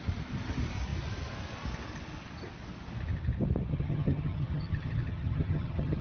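Diesel railcar pulling away from the station and approaching, its engine note rising faintly in the first few seconds, under strong wind buffeting on the phone's microphone.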